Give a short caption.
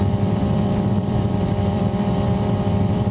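Blade 350 QX quadcopter's brushless motors and propellers humming steadily, heard from its onboard camera.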